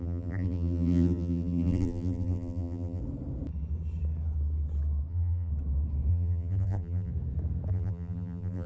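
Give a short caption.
Car driving, with steady road and engine rumble heard from inside the cabin.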